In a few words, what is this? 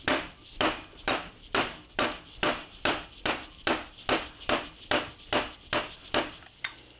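mallet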